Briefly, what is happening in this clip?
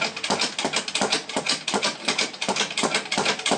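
Speed bag being punched in a fast, steady rhythm.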